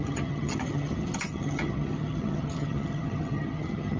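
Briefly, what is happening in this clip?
Sharp plastic clicks and taps as yellow plastic clamps are pressed into a plastic car-stereo fascia frame and the frame is handled.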